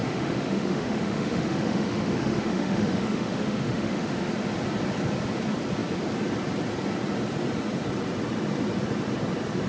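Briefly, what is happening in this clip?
Single-engine piston airplane's engine and propeller, heard from inside the cockpit as a steady droning hum under a constant rush of air noise, on final approach to land.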